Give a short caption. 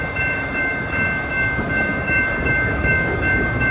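Railroad grade-crossing bell ringing in a steady repeating rhythm, over the low running of the BNSF hi-rail truck's diesel engine on the track.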